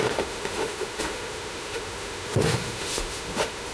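Light clicks and handling rustles, then, about two and a half seconds in, a single sharp knock as a plastic bottle of oil is set down on a tiled floor.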